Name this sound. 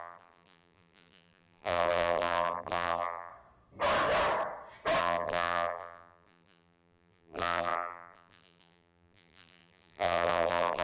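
dog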